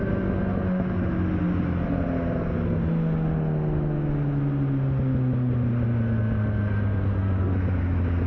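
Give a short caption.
Suzuki GSX-R sportbike's inline-four engine at highway speed.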